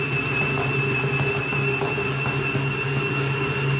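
Electric stand mixer running steadily while kneading a small batch of bread dough: a constant motor hum with a thin high whine and soft knocks about twice a second.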